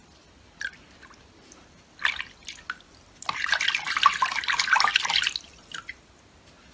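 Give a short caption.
Makeup brush bristles scrubbed rapidly on a ridged silicone cleaning pad in soapy water, a steady bristly swishing.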